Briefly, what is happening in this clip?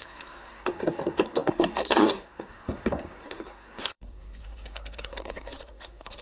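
Steel bolts and washers clinking and rattling as they are handled and fitted through a plywood drill press table into the slotted cast bed of a pillar drill, in a string of separate bursts.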